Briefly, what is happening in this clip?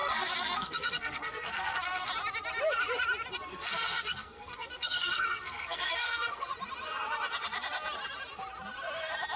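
A large herd of goats and their kids, with some sheep among them, bleating continuously. Many calls overlap.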